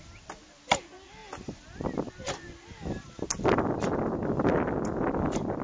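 Long wooden pestles pounding maize in wooden mortars, two women working at once, giving sharp, irregular knocks. Voices are heard alongside, louder and denser from about three and a half seconds in.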